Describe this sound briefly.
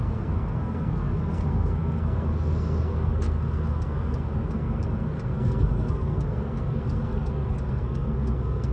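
Steady road and engine noise inside a moving car's cabin, a low rumble and hum.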